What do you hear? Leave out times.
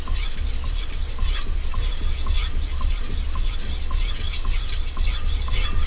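Chef's knife edge scraping back and forth over a wet whetstone in a steady run of light, smooth strokes, with a low steady hum underneath. This is the right side of the edge being ground to raise a micro burr.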